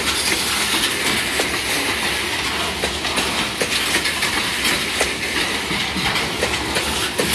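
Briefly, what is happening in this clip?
Freight train cars (lumber flatcars and gondolas) rolling past: a steady rumble with wheels clicking over the rail joints.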